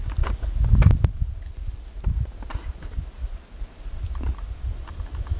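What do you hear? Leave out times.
Insects droning steadily in an even, high-pitched drone.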